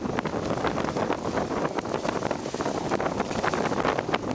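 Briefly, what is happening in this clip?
High wind buffeting the microphone in loud, gusty rushes, over the wash of choppy waves.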